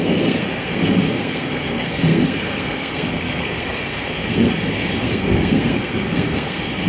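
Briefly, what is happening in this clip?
Night insects trilling steadily in a continuous high-pitched chorus with brief breaks.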